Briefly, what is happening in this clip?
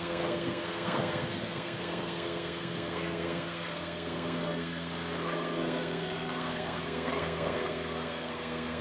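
Steam tank locomotive (Ivatt Class 2 2-6-2T, 41298) and its carriages approaching slowly at low speed. A steady rumble of running gear and wheels carries long ringing tones that shift pitch a couple of times.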